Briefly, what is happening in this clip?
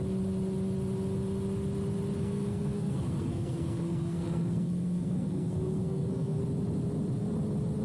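2006 Suzuki GSX-R1000's 999 cc inline-four running through a full carbon/titanium Yoshimura exhaust, heard from the rider's seat at a steady cruise. The engine note eases down and climbs back several times with the throttle, under steady wind and road noise.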